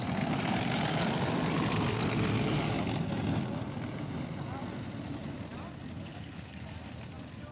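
Kettenkrad half-track motorcycle driving past on a dirt track, its engine and tracks growing louder to a peak about one and a half to two and a half seconds in, then fading as it moves away.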